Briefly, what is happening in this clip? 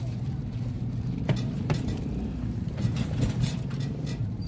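Ride noise inside a moving passenger sidecar.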